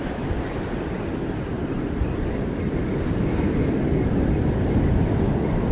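Ocean surf breaking and washing up a sandy beach: a steady rushing wash, with wind buffeting the microphone.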